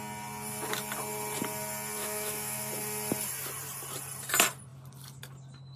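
Metal hand tools clicking and tapping on a pine beam as a steel tape measure and a square are handled for marking out, with one louder clack about two-thirds of the way in. A steady low hum runs underneath.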